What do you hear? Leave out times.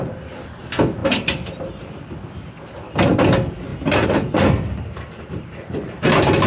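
Metal front cover of an electrical breaker panel being fitted back in place and screwed down: scattered sheet-metal clicks and knocks, with a few short scrapes.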